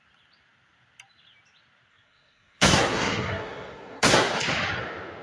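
Three shots from an AR-15-style rifle, about a second and a half apart, starting about two and a half seconds in, each trailing off in a long echo.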